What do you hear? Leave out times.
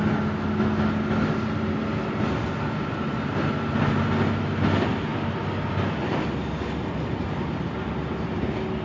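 A Blue Bird Vision school bus's Caterpillar C7 diesel engine running under way, heard from inside the cabin along with steady road noise. The engine's pitch steps up and down a few times.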